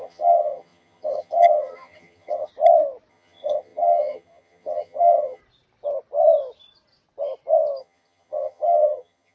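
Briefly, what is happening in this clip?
Spotted dove (tekukur) cooing as a lure call.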